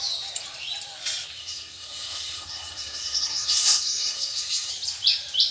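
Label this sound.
bird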